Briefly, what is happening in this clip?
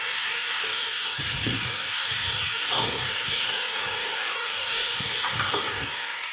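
Steady sizzling hiss of masala frying in desi ghee on a wood-fired clay stove.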